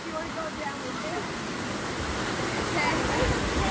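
Creek water rushing steadily down a sloping rock slab, a natural water slide. Faint distant voices, with a low rumble in the second half.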